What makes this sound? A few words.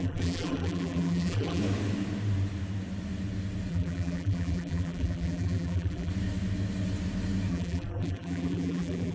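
car engine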